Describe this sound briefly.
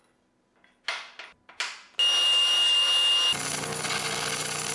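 A few short metal scrapes and clanks on a steel tube.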